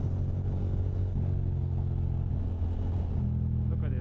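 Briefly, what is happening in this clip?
A 2006 Ducati Monster 620's air-cooled L-twin engine running steadily at highway cruising speed, with wind noise on the microphone.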